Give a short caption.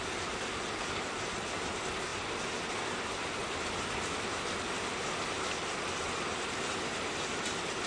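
Steady rain falling, an even hiss that holds at one level throughout.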